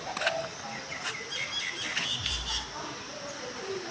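Birds chirping, a few short high calls in the middle, with a few faint clicks.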